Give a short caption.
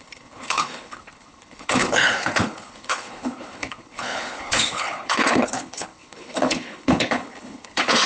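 Irregular clicks, knocks and short rattles of small plastic and metal parts being handled and moved while a Mk3 Supra cassette player is taken apart, with a few brief scraping stretches.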